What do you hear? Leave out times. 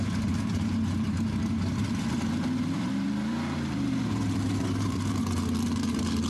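A mega truck's engine running hard at high revs.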